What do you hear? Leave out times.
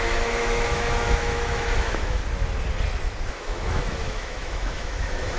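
Scooter engines revving for a sound check, inside a covered car-wash hall.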